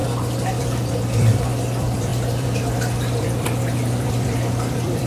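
Reef aquarium running: a steady low pump hum with water trickling and dripping, and one brief low bump about one and a half seconds in.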